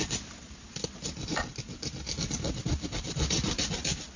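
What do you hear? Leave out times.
Thick glitter slime being poked and pressed in a bowl, giving scattered sharp clicks and pops.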